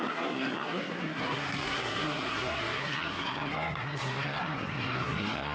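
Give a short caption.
Motocross bike engine running with the throttle blipped.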